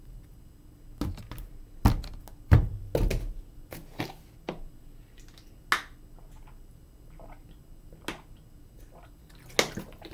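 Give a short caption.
Thin plastic water bottle handled and drunk from.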